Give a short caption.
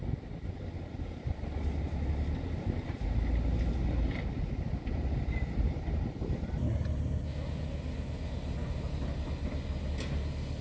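Construction-site noise.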